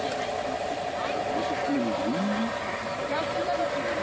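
Indistinct voices in the background over a steady mid-pitched hum.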